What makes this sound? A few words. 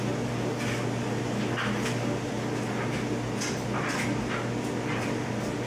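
buzz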